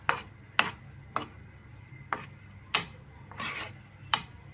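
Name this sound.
spoon and pan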